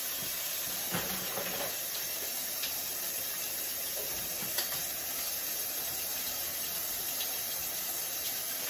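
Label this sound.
kitchen hiss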